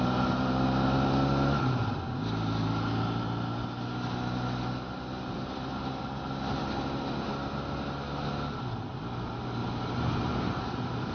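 Benelli 502C's parallel-twin engine riding along the road. Its pitch climbs for about two seconds, drops at a gear change, then runs fairly steady, dipping again a couple of seconds before the end.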